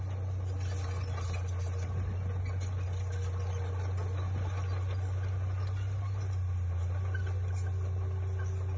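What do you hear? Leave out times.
Diesel engine of heavy earthmoving equipment running steadily, a low even drone with mechanical clatter above it.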